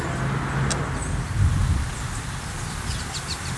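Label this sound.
bird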